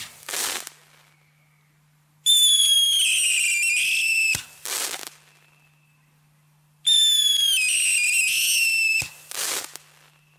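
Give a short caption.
Lesli 'Vitali' fireworks battery, a 16-shot 30 mm cake, firing whistling shots.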